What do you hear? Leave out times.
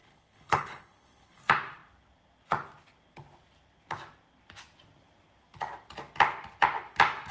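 Kitchen knife dicing bell peppers on a cutting board.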